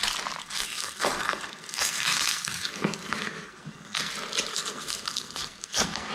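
Boning knife slicing through raw pork leg meat and connective tissue along a muscle seam, a soft wet tearing with scattered short clicks and crackles.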